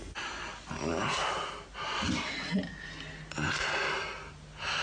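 A man's breathing and sighing close to the microphone: several breaths, each about half a second to a second long, with short gaps between them.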